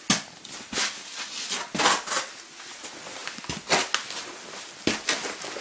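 Clothing and boots scraping and shuffling against sandstone rock as a caver climbs up a narrow cave passage: a series of irregular scrapes and rustles.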